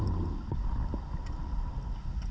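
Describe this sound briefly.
Underwater breathing of a scuba diver through a regulator.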